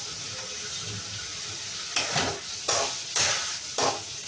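Taro (kachu) and prawns frying in masala in a metal karahi, with a steady sizzle. About two seconds in, a ladle starts stirring, scraping and knocking against the pan five times, roughly half a second apart.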